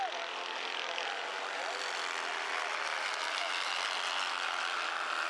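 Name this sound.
racing car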